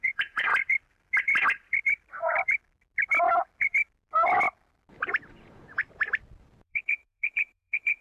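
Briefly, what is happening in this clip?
Common quail calling: short clear notes, some in quick runs of three or four, mixed with rapid raspy, clicky calls repeated throughout.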